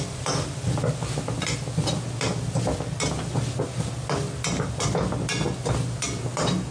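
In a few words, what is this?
spatula stirring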